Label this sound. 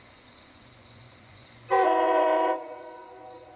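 train horn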